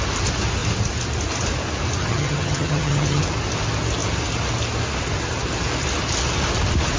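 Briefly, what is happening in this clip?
Steady heavy rain of a winter rainstorm falling and pattering on surfaces.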